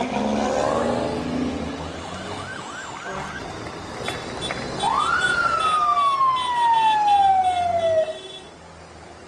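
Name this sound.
siren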